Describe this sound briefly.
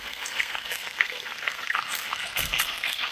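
Trout frying in hot oil in a saç pan.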